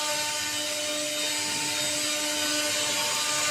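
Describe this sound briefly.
A 1325 CNC router carving a teak door panel: the spindle runs with a steady whine, and the bit's cut through the wood adds a continuous rasping hiss.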